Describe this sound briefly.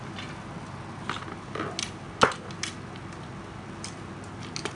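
Scattered light clicks and knocks of fishing rods being handled and set down, over steady room noise.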